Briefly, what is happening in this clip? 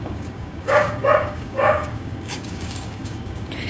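Puppies yapping: short high barks in three quick clusters of two or three, with a few sharp clicks just before the first.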